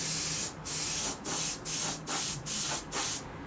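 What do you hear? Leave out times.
Airbrush spraying paint in short freehand strokes.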